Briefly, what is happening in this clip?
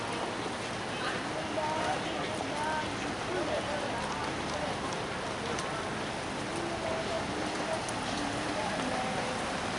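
Steady hiss of rain falling on a flooded street, with faint distant voices.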